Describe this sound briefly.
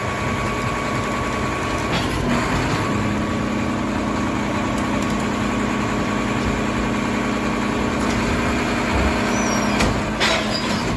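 Mack LEU garbage truck's diesel engine running steadily while its packer works, the engine note shifting in pitch a few times. Recycling is tipped by hand into the side-loading hopper, with repeated clatters and thumps.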